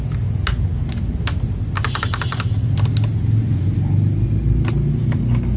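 Keys of an FL Esports MK870 mechanical keyboard clacking as they are pressed: scattered single clicks, with a quick run of several presses about two seconds in. A steady low hum sits underneath.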